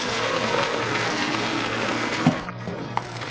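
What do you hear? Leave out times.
Tap water running into a metal colander of boiled somen noodles as hands rub and rinse them, with scattered small knocks and splashes from the handling. The rinse washes the surface starch off the noodles.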